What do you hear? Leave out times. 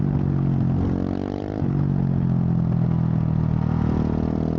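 KTM 690 SMC R's single-cylinder engine breathing through a full LeoVince exhaust, revving up and down repeatedly as the bike accelerates and slows.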